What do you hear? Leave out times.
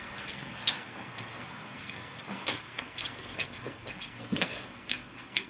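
Mouth sounds of a person eating rice with her fingers, close to the microphone.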